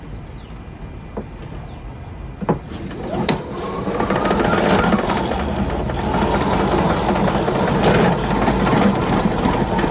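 Retractable hose reel of a Giraffe Tools Grandfalls wall-mounted pressure washer winding its hose back in, the guide laying the hose in rows across the drum. A few separate clicks come first. About three seconds in there is a sharp click, then a steady mechanical whirring that rises in pitch as the reel gets going and then holds.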